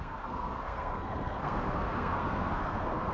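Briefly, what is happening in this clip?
Steady rushing noise of wind on the microphone and bicycle tyres rolling, with low rumble from the wind buffeting.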